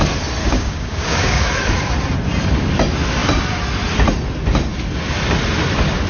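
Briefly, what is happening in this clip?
Wagons of a loaded freight train rolling past: a steady rumble of steel wheels on rail, broken by frequent irregular clicks and clanks.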